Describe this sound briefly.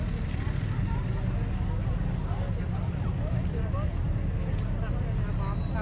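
Busy city pavement ambience: passers-by talking in several overlapping voices over a steady low rumble of traffic and wind.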